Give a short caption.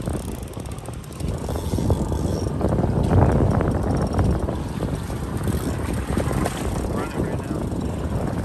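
Wind buffeting the microphone on a boat at sea, a steady low rumble with the wash of water and boat noise under it.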